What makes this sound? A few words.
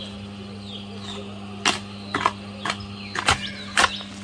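knocking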